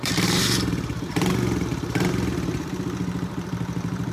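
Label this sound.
dirt bike engine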